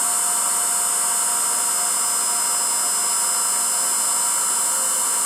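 1986 Emco F1 CNC milling machine running its program, the table traversing the cast iron workpiece under the spot drill to the next hole position. A steady high machine whine and hum, with a mid-pitched tone that dies away about three and a half seconds in.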